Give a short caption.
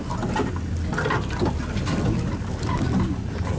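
Safari vehicle's engine running at low revs, a steady low hum with scattered clicks and crackles over it.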